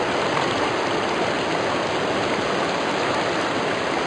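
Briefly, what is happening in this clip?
River water flowing, a steady even rush with no breaks or changes.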